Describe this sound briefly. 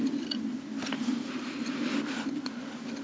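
Small handling sounds of a wooden toggle stick being worked into the paracord windlass of a homemade bucksaw: light scraping with a few sharp clicks scattered through.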